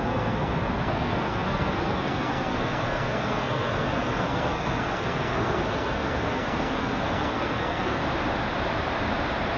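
Steady rush of Ravana Falls, water pouring down a rocky cascade into a stream, an even roar with no breaks.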